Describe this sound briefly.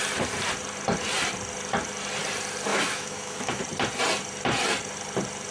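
Chalk writing on a blackboard: faint, short scratching strokes at irregular intervals as letters are drawn.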